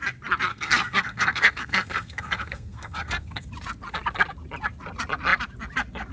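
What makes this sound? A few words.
duck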